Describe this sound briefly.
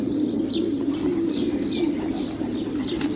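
Pigeons cooing, many at once, in a steady unbroken murmur, with small birds chirping quickly and repeatedly over the top.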